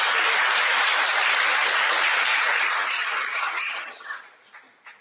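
Audience applauding, steady at first, then dying away about four seconds in.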